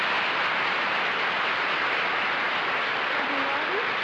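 Studio audience applauding steadily, a dense wash of clapping.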